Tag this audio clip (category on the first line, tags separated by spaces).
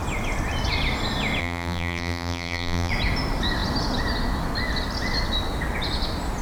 Soundscapes > Nature
modified-soundscape sound-installation alice-holt-forest weather-data raspberry-pi field-recording soundscape Dendrophone natural-soundscape artistic-intervention nature data-to-sound phenological-recording